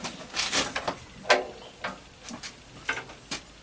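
A dozen or so irregular metallic clicks and clunks from hands working the controls and parts of a round column mill drill.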